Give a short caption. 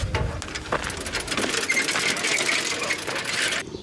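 A bicycle rattling and clicking as a rider mounts and sets off over dry dirt, with a few faint bird chirps.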